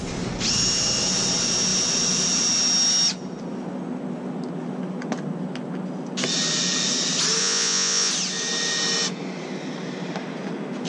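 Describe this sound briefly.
Electric drill-driver driving screws into wooden formwork boards.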